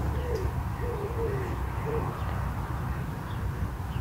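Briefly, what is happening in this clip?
A pigeon cooing.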